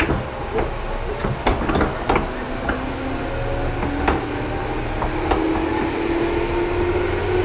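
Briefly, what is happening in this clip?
Tobu 10000 series electric train running: its motor and gear whine climbs slowly in pitch as it gathers speed, over a steady low hum, with scattered clicks of the wheels on rail joints.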